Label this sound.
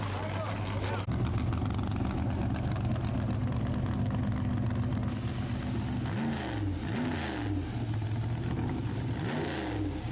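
car engine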